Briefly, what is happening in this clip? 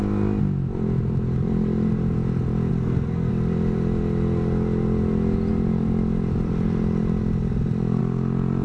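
Yamaha R15 sport bike's single-cylinder engine running under way, its pitch rising and falling with road speed.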